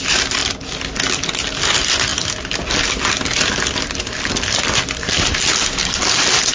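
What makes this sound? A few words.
plastic bag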